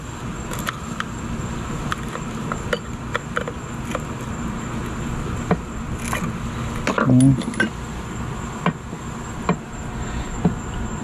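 Scattered sharp metal clicks and taps as a flat bar and screwdriver pry at the water pump plate and housing around an outboard lower unit's driveshaft, over a steady high insect trill.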